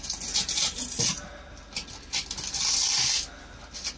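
Handling noise as the attachment head on a hand-held cleaning tool is swapped: a few short scratchy rasps and scattered clicks.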